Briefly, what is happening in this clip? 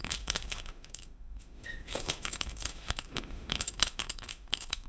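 Dense, irregular crackling and clicking that keeps on throughout.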